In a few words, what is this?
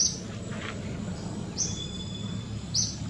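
bird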